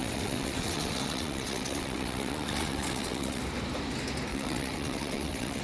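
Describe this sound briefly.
A long train of empty grain hopper cars rolling past at speed: a steady, loud rumble of steel wheels on the rails.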